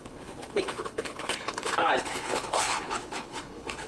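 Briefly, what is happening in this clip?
A small, thin cardboard box being folded and fitted together by hand: scattered scrapes, creases and short taps of cardboard, with a woman's low murmuring and vocal noises between them.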